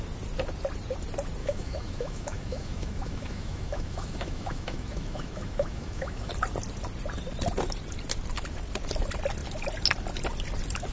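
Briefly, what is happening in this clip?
Water pouring and trickling from plastic bottles laid on their sides into a small dirt pool, faint.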